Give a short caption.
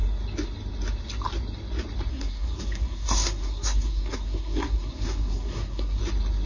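Someone eating a breakfast of fried fish, egg and garlic rice: chewing with scattered sharp clicks and taps, over a steady low hum.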